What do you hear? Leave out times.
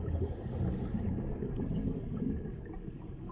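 Scuba diving heard through an underwater camera: a muffled low rumble and gurgle of exhaled regulator bubbles and water moving around the housing.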